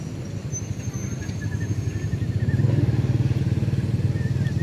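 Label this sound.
engine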